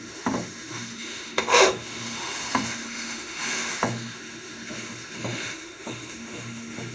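A spatula knocking and scraping against a nonstick frying pan several times while a thin crepe is rolled over its filling, with one longer scrape about one and a half seconds in, over a faint steady sizzle.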